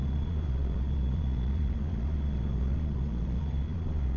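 Rotax 4-TEC 250 jet-boat engine running steadily at low speed with an even low hum, the jet pump churning water with the reverse bucket down, which gives next to no reverse thrust.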